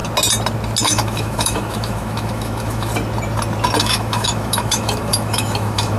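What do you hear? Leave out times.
Irregular light metallic clinks and ticks of tools and exhaust parts being handled, over a steady low hum.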